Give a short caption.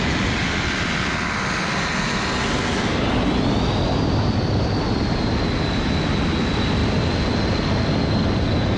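Propeller engine running in flight, loud and steady, mixed with rushing air.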